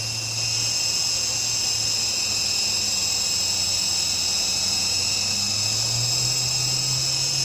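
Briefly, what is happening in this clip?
Fixed-pitch RC helicopter in flight on glue-repaired rotor blades: a steady high motor whine, with a lower rotor hum that rises and falls several times as the throttle changes.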